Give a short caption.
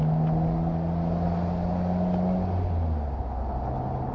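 BMW M Roadster's straight-six engine under way with the roof down.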